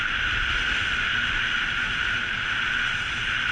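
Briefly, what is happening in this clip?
Snowboard sliding and carving over groomed snow: a continuous hissing scrape that swells and fades with the turns, with some wind rumble on the microphone.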